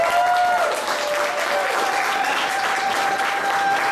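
A small audience clapping and cheering, with long held whoops rising above the applause.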